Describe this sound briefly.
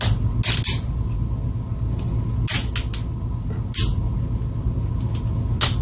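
Small sharp clicks from the trigger and trigger trolley of a VFC Avalon Version 2 airsoft gearbox being worked by hand.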